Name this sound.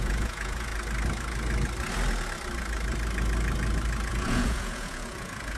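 diesel engine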